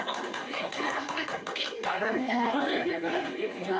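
Several people talking at once, with a run of quick hand claps through the first couple of seconds.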